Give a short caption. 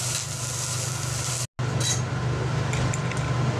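Food sizzling on a hot teppanyaki steel griddle, with a metal spatula scraping and clinking on the plate now and then, over a steady low hum.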